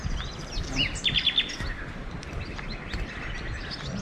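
Small songbirds chirping, with a quick run of about five high notes about a second in, the loudest call, over a steady low background rumble.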